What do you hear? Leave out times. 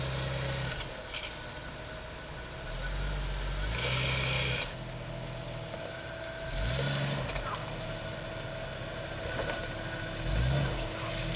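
Jeep Cherokee XJ's 4.0 L straight-six engine running at low revs while rock crawling, with several blips of throttle that rise and fall in pitch. Now and then there are sharp knocks.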